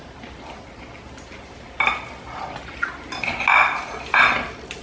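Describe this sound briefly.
Metal knife and fork cutting and scraping against a ceramic bowl, a handful of short separate clinks and scrapes.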